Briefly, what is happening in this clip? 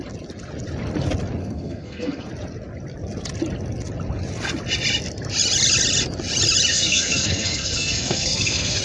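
Choppy lake water lapping and slapping against a bass boat's hull, with scattered light knocks.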